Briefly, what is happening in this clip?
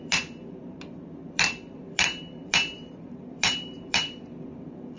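Blacksmith's hammer striking iron on an anvil.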